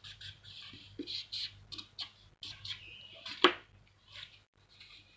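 Felt-tip marker scratching and squeaking across paper in quick, uneven scribbling strokes, with one sharper knock a little under three and a half seconds in.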